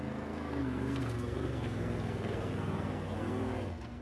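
Ultra4 race car's engine revving up and down under load as it crawls over boulders; the pitch rises and falls unevenly with the throttle.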